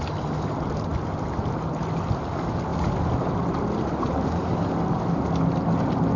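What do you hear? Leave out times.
Jet airliner engines running with a steady low rumble and a faint low hum, growing slightly louder.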